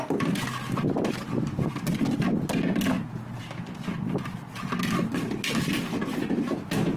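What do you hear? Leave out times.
Large toy egg knocking and scraping on wooden deck boards as a dog pushes and bites at it: irregular sharp knocks, over an uneven low rumble.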